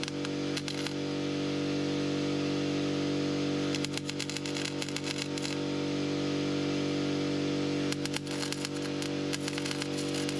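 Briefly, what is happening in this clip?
Welding on thin, rusty sheet steel.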